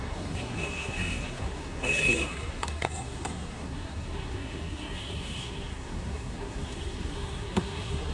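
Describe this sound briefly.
Steady roadside traffic rumble.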